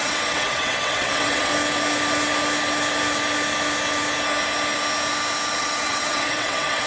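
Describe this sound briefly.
Handheld craft heat tool running steadily, its fan giving a constant whir with a steady hum, as it dries shimmer spray on shrink plastic.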